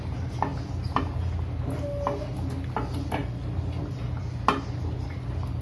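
Scattered light clicks and knocks of a non-stick frying pan against a kadhai as fried chicken pieces are pushed by hand into the gravy. The loudest knock comes about three-quarters of the way through, over a low steady hum.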